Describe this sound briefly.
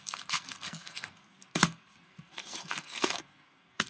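A cardboard trading-card box being opened and its foil card packs handled and stacked: irregular crinkling, rips and sharp clacks of cardboard and foil wrappers.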